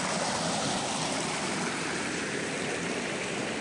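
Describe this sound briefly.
Shallow river rushing over stones in a small rapid: a steady rush of water whose tone sweeps slightly a few times.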